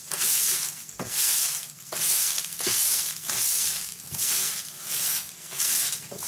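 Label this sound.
scraping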